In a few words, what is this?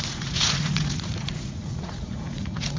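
footsteps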